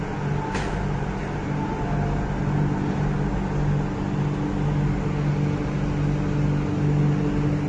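MTR Q-train standing at the platform, its air-conditioning and onboard equipment humming steadily. About half a second in comes a sharp click and a few short beeps as the train doors and platform screen doors open.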